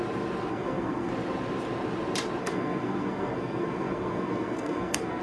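Clear plastic film on a smartphone box giving a few short, sharp crackles as it is peeled off, over a steady background hum.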